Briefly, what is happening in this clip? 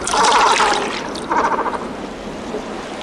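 Water splashing as a cormorant thrashes a large fish at the river surface.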